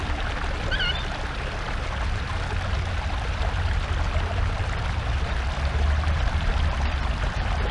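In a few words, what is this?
water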